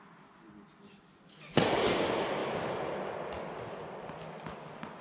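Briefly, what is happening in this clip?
A tennis ball bouncing on the court a few times.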